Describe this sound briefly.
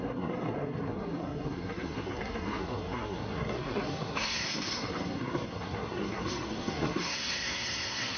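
Model electric train running on metal track, heard from a camera riding on the train: a steady rattling rumble of motor and wheels.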